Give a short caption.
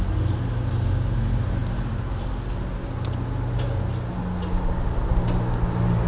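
A steady low mechanical hum runs throughout. Over it come a few small, sharp clicks as pins are worked out of a plastic wiring connector.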